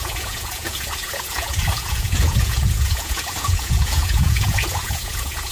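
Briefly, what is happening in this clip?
Water trickling and splashing into a small pond, with scattered small clicks and knocks.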